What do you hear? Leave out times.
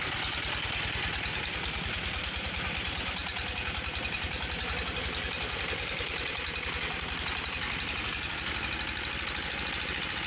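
A wooden river boat's engine running steadily, with water rushing and splashing along the hull.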